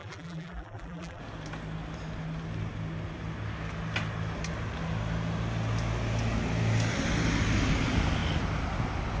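A road vehicle's engine running with a low steady hum, growing gradually louder over the several seconds, with road noise building near the end.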